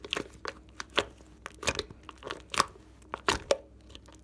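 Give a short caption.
Thin clear plastic blister packaging being handled and peeled away, crinkling and crackling in quick irregular snaps.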